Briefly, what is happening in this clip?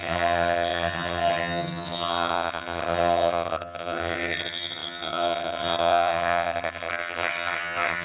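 A basketball dribbling on a hardwood gym floor amid indistinct players' voices and calls, echoing in a large gymnasium.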